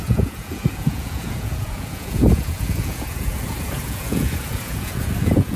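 Cars running on a street: a low engine and tyre rumble, with two louder swells, one about halfway through and one near the end.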